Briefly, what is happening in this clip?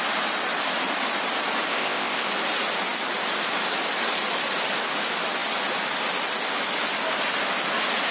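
Heavy hail and rain falling on paving and a flooded road, a loud, dense, steady hiss.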